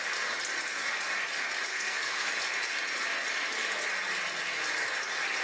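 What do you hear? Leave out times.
Large audience applauding, a dense, steady clapping of many hands.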